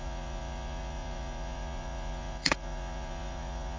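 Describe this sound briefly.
Steady electrical mains hum with a buzz of many even overtones. Sharp computer mouse clicks break it.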